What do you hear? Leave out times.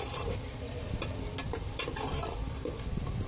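Sliced onions sizzling in hot oil in a large metal pot, being fried toward golden. A slotted spoon stirs them with frequent sharp knocks and scrapes against the pot.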